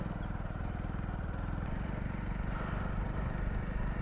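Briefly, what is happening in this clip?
Motorcycle engine running steadily as the bike rides along a dirt track, a low, even pulsing drone.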